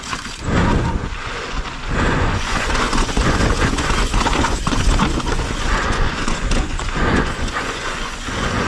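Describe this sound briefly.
Mountain bike descending rocky dirt singletrack: tyres rolling and crunching over dirt and stones, with frequent rattles and clunks from the bike over the rough ground and a steady rush of wind on the microphone.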